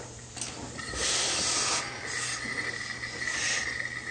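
Tailor's hose-fed steam iron hissing as steam is let out onto the trouser leg: three bursts, the first and loudest about a second in and lasting about a second, two shorter ones after it, with a thin steady high whistle-like tone beneath them.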